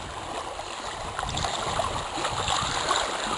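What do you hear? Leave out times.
Gusty wind buffeting the microphone over choppy lake water, with small waves splashing and lapping continuously.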